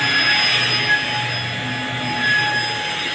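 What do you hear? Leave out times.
Deerma Anti-Dust handheld vacuum cleaner running steadily, a high motor whine over a rush of air, as its nozzle is worked over fabric sofa upholstery.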